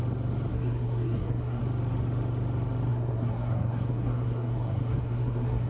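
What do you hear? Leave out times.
Honda ATV engine running steadily while riding, a constant low hum at an even speed.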